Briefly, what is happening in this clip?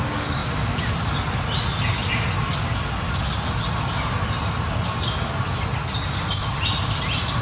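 Steady high drone of insects, unbroken throughout, with scattered short high chirps and a low steady rumble underneath.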